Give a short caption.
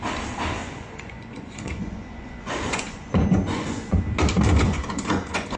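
Plastic and metal clicking and clattering of a coin acceptor being handled and slotted into the coin-mechanism panel of a kiddie ride. It comes in several short bursts.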